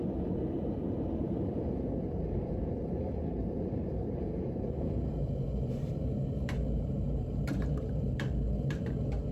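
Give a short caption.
A handheld gas torch burns with a steady, loud rushing roar as it heats a blade in a small block forge.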